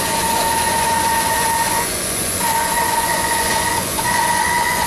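Bandsaw blade ripping lengthwise through a green, moss-covered log, the motor and cut making a loud, steady noise with a high whine that drops out briefly about two seconds in and again around four seconds.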